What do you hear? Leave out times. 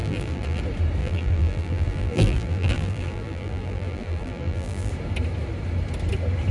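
Steady low rumble of a vehicle driving along a dirt and gravel road, heard from inside the cab, with a few brief clicks and knocks as it goes.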